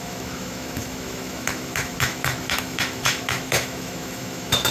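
A run of about eight sharp clicks, roughly four a second, then a quick cluster of a few more near the end, from a 1996 Yamaha 115 hp two-stroke outboard carburetor being handled and worked with a screwdriver on the bench. A steady low hum sits underneath.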